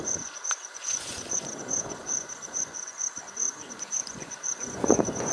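Insects chirping in a steady, rapid high-pitched pulse, with faint low rustling. A louder low rushing noise builds near the end.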